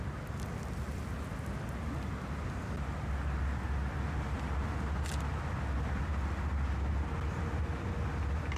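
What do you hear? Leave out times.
Steady outdoor background noise.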